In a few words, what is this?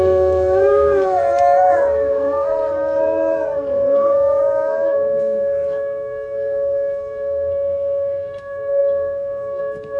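dog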